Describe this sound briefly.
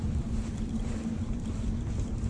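Wind buffeting the microphone over a steady low engine hum, as of a boat running on the harbour.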